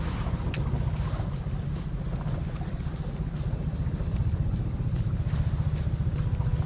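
Steady low rumble with a single sharp click about half a second in, as the baitcasting reel is engaged and wound in after a cast.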